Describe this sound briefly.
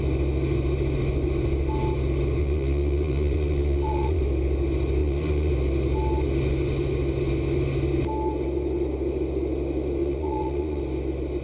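Helicopter in flight: the steady drone of its engine and rotor.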